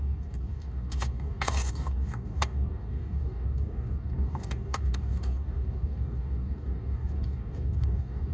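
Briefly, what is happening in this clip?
Steady low vehicle rumble, with scattered metallic clinks and clatters of steel lunch containers being opened and handled.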